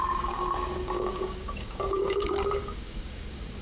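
Water pouring from a flask into a glass graduated cylinder in two short spells: the first lasts about a second and a half, the second starts about two seconds in and stops about a second later.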